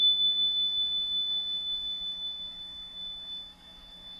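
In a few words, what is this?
chime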